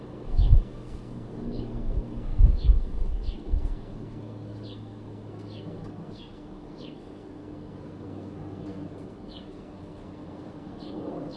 Ramallah - friday afternoon outside 1
first go! recorded on zoom H1
22 May, 15:39